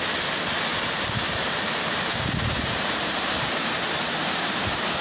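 Steady rushing hiss of a waterfall pouring into a pool, with a brief low rumble about two seconds in.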